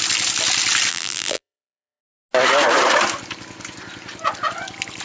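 Water poured from a metal bucket splashing into a concrete channel of water, over the steady low pulsing of a diesel engine running. The sound cuts out completely for about a second, then returns with a second loud splash and settles to quieter trickling.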